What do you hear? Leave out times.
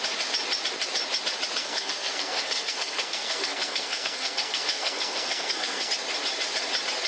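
LMS Black Five 4-6-0 steam locomotive 45428 running at speed, heard from an open window of the carriage behind it: a strong hiss over a fast, even beat.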